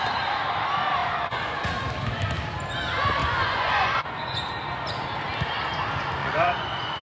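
Indoor volleyball rally sounds in a gym: players and spectators shouting and calling out over hall noise, with thuds of the ball being played. It comes in short clips spliced together, with abrupt changes about one and a half seconds in and near the middle, and cuts off to silence just before the end.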